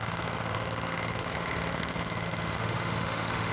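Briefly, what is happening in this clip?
Locomotive A21.064's engine running steadily.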